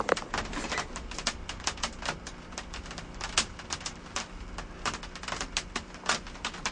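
Drops of rain and sleet hitting the roof of a pickup's canopy, heard from inside: irregular sharp ticks, several a second, over a low steady rumble.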